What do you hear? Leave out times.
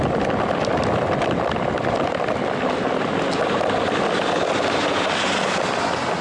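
Wind buffeting the microphone of a camera mounted on a moving bicycle, a steady fluttering rush with road and tyre noise underneath.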